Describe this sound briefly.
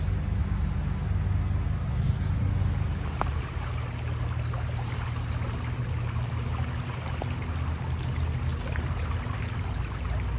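Spring-fed water running and trickling steadily, over a low steady hum.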